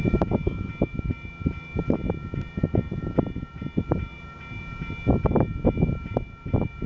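Railroad grade-crossing warning bell starts just as the crossing lights begin to flash and rings steadily as the gates come down. Gusts of wind buffet the microphone, and they are the loudest thing.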